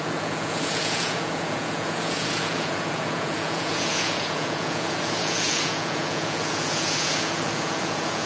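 Floor squeegee pushed in repeated strokes across a soaked rug, sweeping dirty water over the wet floor with a swish about every second and a half. A steady machine hum runs underneath.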